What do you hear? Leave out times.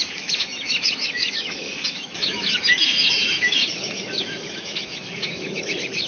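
Many songbirds chirping and calling at once, short high chirps overlapping without a break.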